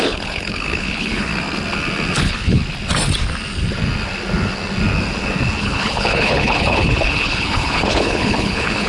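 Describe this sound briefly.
Santa Cruz Bronson V4 mountain bike descending a dirt trail, heard from a camera on the bike: tyres rolling over dirt with a steady low rushing noise, and rattles and sharp knocks from the bike over bumps.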